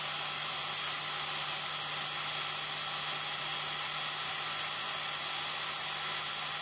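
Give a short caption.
HANPU TN-12LP electric torque wrench's motor switched on and free-running with no load, a steady whir with a constant whine and hum. It starts abruptly and holds one speed.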